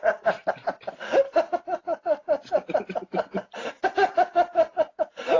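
A man laughing hard in rapid, repeated bursts, about four to five a second, pausing briefly near the end.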